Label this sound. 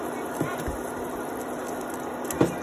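ladle stirring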